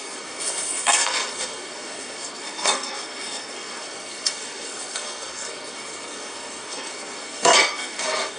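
Bath bomb mold half scooping and scraping through dry, crumbly bath bomb mixture in a stainless steel mixing bowl: a few short gritty scrapes and light knocks, the loudest near the end.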